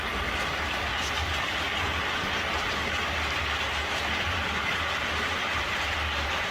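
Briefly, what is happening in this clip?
Model train running on the track: a Piko Class 110 electric locomotive model and its coaches rolling with a steady whirring hiss and faint light clicks.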